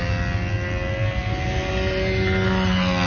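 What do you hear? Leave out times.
PA65 two-stroke glow engine on a control-line Tempest 2 stunt model running steadily in flight.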